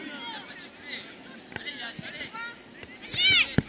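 Children's voices calling and shouting during play, with one loud shout about three and a half seconds in and a sharp thud just after it.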